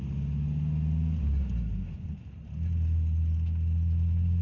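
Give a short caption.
Vehicle engine running while driving, heard from inside the cabin as a steady low hum.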